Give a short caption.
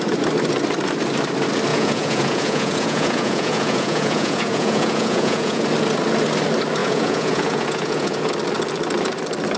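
Cedarapids MVP 280 cone crusher plant running: a loud, steady mechanical clatter and drone from the crusher and its drive, without let-up.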